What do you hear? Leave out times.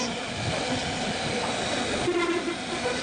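CNC wood-carving router running as it cuts a wooden door panel.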